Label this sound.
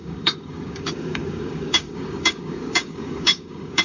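hammer on anvil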